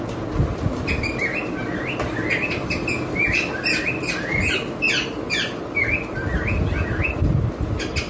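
Small bird chirping rapidly: quick, high chirps that slide downward in pitch. They come in a long run lasting most of the time, then a shorter run near the end.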